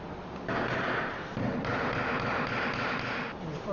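A hammer knocking a rib down into a birchbark canoe's hull: a run of about ten quick, sharp knocks, three or four a second, starting just under a second in and stopping near the end, over a rustling noise.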